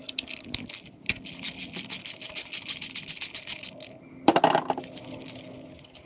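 A 1/4-inch socket ratchet clicking rapidly as it turns a 10mm nut on the engine's wire harness bracket. The clicking stops about three and a half seconds in, and a louder knock follows half a second later.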